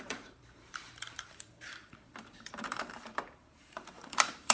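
Plastic ink cartridges being handled and pushed into the cartridge bay of a Brother J875DW inkjet printer: scattered light clicks and rattles, then two sharp clicks close together near the end as a cartridge snaps into place, followed by a faint steady tone.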